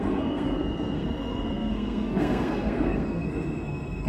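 Subway train wheels squealing on the rails over a steady deep rumble of the train on the track. Two sharp clanks come about two seconds apart, the second near the end.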